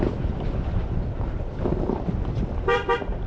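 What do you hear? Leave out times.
Pickup truck driving slowly over a rocky gravel trail, with a steady low rumble of wind buffeting the microphone.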